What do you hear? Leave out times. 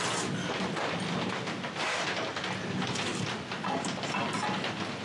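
Dana 44 closed-knuckle steering knuckle and brake rotor being handled and turned over on a cardboard-covered workbench: metal scraping and shifting, with a few dull clunks.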